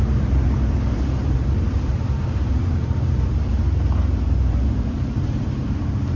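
Viking 64 sportfishing yacht's twin diesel engines running steadily at cruising speed, a loud low rumble, with wind and rushing water from the hull running through rough seas.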